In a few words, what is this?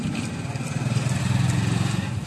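fish chopping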